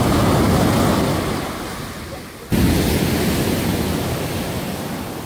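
Sea surf washing onto the beach, swelling and then fading away twice, the second wash starting suddenly about two seconds in.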